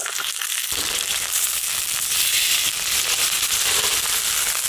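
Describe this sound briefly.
Wagyu steaks sizzling on a hot griddle plate over a campfire.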